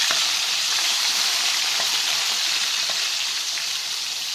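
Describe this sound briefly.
Eggplant batons frying in hot oil in a frying pan.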